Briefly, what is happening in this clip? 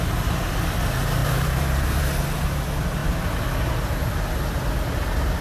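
Engine and road noise of a moving songthaew pickup truck, heard from its open rear passenger bed.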